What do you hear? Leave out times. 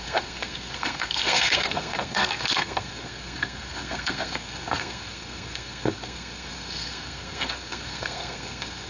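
Vacuum tube amplifier kits and circuit boards being moved by hand and set down on a cardboard-covered table.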